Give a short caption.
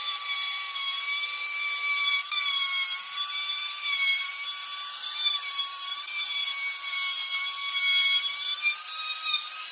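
Scattered wooden knocks and clatter of table parts being handled.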